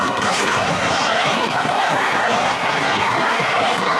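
Many spectators shouting and cheering at once, with the skaters' blades scraping on the ice.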